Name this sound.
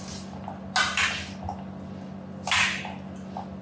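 mixing bowl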